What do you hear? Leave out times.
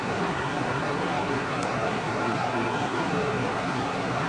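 Steady, unchanging background hum and hiss of room tone, with no distinct events.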